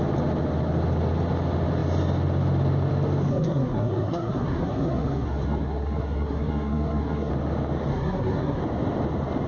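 Diesel engine of a VW Constellation 24-280 truck running while driving, heard from inside the cab as a steady low drone that swells slightly about two and a half seconds in.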